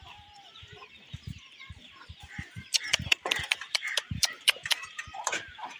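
Chickens clucking softly in the background, and from about halfway a quick run of sharp clicks and rustles, the loudest sounds, around goats feeding at a wooden fodder trough.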